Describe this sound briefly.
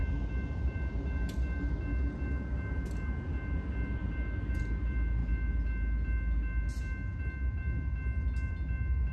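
BNSF freight train rolling through a grade crossing.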